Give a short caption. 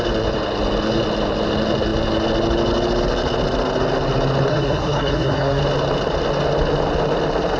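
Go-kart engine at racing speed, heard close up from on board; its pitch falls and climbs again several times as the kart slows and speeds up around the track.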